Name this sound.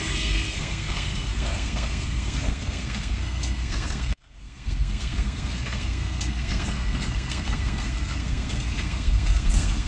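train horn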